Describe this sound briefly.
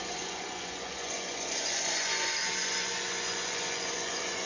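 Lelit PL41TEM espresso machine priming on first power-up: two sharp switch clicks over a low hum.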